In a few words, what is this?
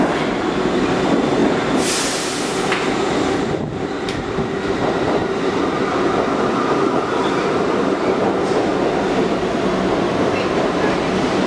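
subway train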